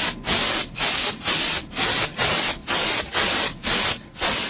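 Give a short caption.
Gravity-feed air spray gun spraying paint in short hissing bursts.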